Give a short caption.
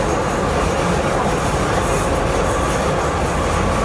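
Metro train running through a tunnel, heard from inside the carriage: a steady rumble and rush of wheels on rail, with a faint steady whine.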